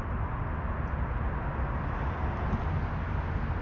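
Steady low rumbling background noise, even throughout, with no distinct events.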